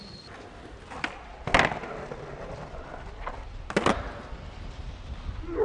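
Skateboard wheels rolling on concrete, with a sharp snap about one and a half seconds in and a loud clack of the board landing a flip trick about three and a half seconds in. Near the end someone shouts with a falling-then-rising voice.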